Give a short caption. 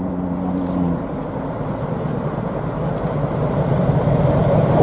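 Two English Electric Class 50 diesel locomotives, each with a V16 engine, double-heading a passenger train, grow louder as they approach and pass.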